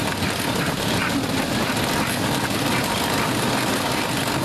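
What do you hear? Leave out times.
Dog trotter treadmill running steadily under a trotting bulldog: a continuous rattling rumble that does not change.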